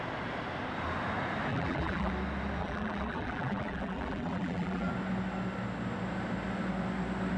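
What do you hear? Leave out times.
British Rail Class 158 diesel multiple unit's underfloor engine running at the platform.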